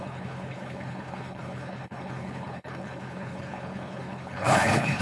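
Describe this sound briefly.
Ford 7.3 Powerstroke turbodiesel V8 idling steadily through a straight-piped 5-inch exhaust and stack, with no cat and no muffler.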